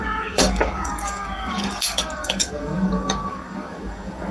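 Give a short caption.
Spring-loaded desoldering pump being cocked and fired to suck molten solder off a transformer's pins on a power supply board.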